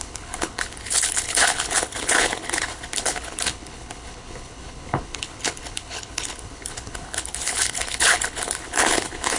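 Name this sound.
foil wrapper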